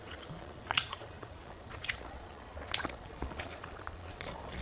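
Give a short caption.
Close-up eating sounds of a person biting and chewing crispy fried chicken, with irregular crunches and mouth clicks throughout.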